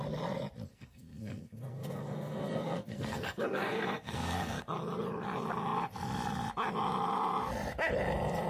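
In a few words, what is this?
dog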